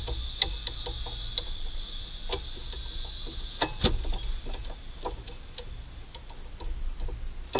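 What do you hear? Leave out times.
Irregular metal clicks and ticks from a long hand tool being worked against the engine's front-end parts around the crankshaft pulley and drive belt, with a handful of sharper clacks scattered through.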